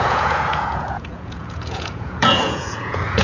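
A car passing on the road, then a BMX bike striking a metal flat rail and landing: two sharp knocks about a second apart near the end.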